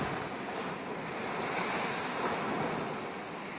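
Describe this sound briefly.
Storm surf breaking against a concrete sea wall and its steps, a steady rushing of waves that swells and eases as each wave comes in and washes across the concrete.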